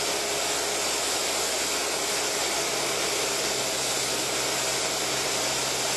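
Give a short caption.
Cabin noise of a Cessna 172 on final approach: the piston engine and propeller drone steadily under a rush of wind.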